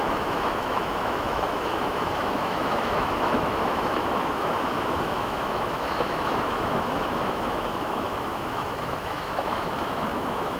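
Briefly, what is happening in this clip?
Sea waves washing against rocks at the shore, with wind on the microphone, a steady rushing noise.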